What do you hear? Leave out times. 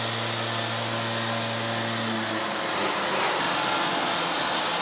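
Soukup Crafter timber-window machining centre running on a wooden workpiece: a steady motor hum over the noise of cutters in wood.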